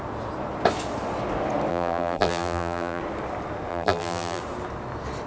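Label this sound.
deadlift frame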